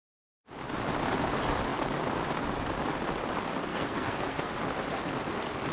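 Steady rain falling, starting suddenly about half a second in.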